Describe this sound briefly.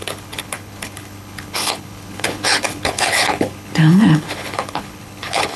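Small paper snips cutting cardstock: a string of short, sharp snips at uneven intervals, with the card rustling as it is handled.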